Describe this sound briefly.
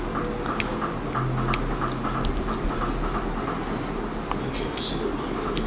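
Small clicks, taps and scratchy handling sounds of tools and parts being worked on inside an opened iPod Classic.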